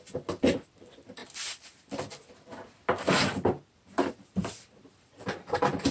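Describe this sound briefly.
Cardboard box and bubble-wrap packaging being handled: flaps opened and plastic wrap crinkling and rustling in irregular spells.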